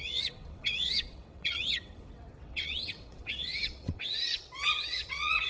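Bald eagle calling: a long series of high, squeaky, chittering notes about every half second, coming faster and more jumbled in the last two seconds.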